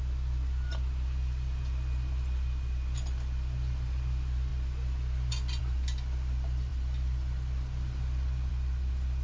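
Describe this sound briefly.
Boat motor running steadily under way, a low, even hum that holds constant.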